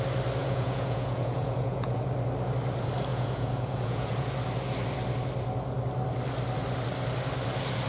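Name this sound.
ship engine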